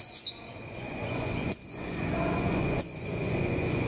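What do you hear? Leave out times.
Caged white-eye calling: short, high chirps that each slide quickly downward in pitch.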